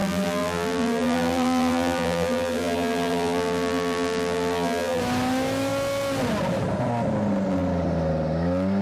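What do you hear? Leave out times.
Light aircraft's engine and propeller in a ground run-up during a propeller test.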